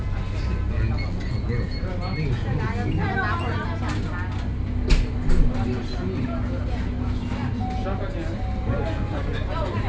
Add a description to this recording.
In convenience stores, Corner, walking in the Street, traffic sound, Binaural recording, Zoom H6+ Soundman OKM II